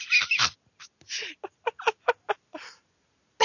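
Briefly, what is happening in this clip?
People laughing hard in short choppy bursts.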